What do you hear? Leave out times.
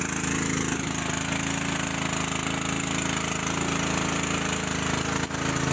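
Small portable generator for arc welding, its engine running steadily under load.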